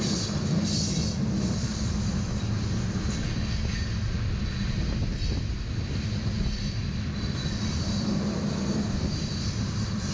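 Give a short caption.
Railroad tank cars rolling past at speed: a steady, loud rumble of steel wheels on rail with a thin, high wheel squeal running over it.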